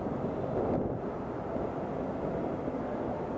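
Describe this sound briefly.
Wind rushing over an action camera's microphone while riding an electric scooter: a loud, steady, low rushing noise with no engine note.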